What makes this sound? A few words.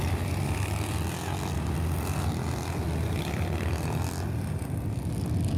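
motorcycle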